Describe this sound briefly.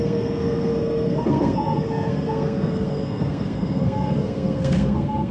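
Electric train heard from inside the cab.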